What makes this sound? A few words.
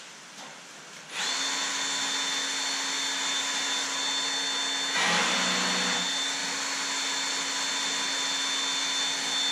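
magnetic drill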